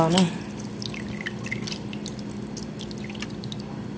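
Hand stirring and scooping soaked purple rice in a bowl of water: water and wet grains dripping and splashing back into the bowl as a run of many small, irregular drips.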